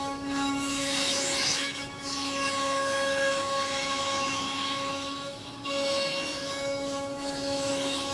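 HSD spindle on a CNC router whining steadily as its bit cuts a groove through pre-finished maple plywood, with a rushing cutting noise over the whine. The sound dips briefly three or four times.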